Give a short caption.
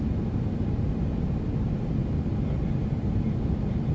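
Steady rumble of a jet airliner's cabin noise in cruise flight: engine and airflow noise heavy in the low end.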